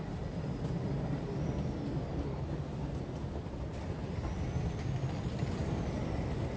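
Steady low rumble of vehicles, with a faint high-pitched whine that slowly rises and falls twice.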